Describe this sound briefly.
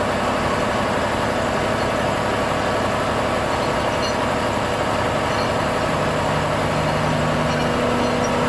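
Heavy diesel engine idling steadily, an even drone that holds throughout.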